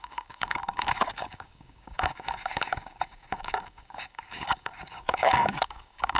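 Irregular clicks, knocks and crackling from scuba gear and the camera housing being handled and bumped about underwater. The sharpest knocks come at about a second in and again about five seconds in.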